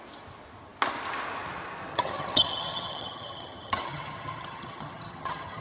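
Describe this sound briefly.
Badminton rally: sharp strikes of rackets on the shuttlecock at irregular intervals, with short high squeaks of shoes and footfalls on the court.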